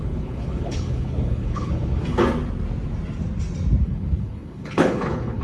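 A few sharp metal clanks and knocks, seconds apart, as a long-tube exhaust header is worked into place in a car's engine bay; the first clank is the loudest.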